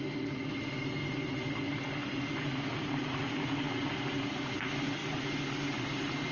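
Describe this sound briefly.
Hot oil sizzling in a wok as green stalks and garlic fry, over a steady low hum from the stove.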